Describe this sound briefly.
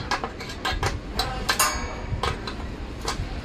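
Irregular metallic clinks and taps of hand tools and fittings against a steel sewing-machine stand as it is assembled.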